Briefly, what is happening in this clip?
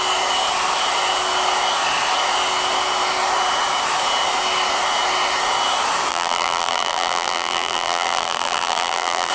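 Hand-held hair dryer blowing steadily over a wet watercolour painting, drying the paint: an even rush of air with a thin high whine from its motor.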